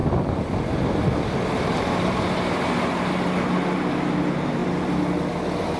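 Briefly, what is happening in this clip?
A train running through the station.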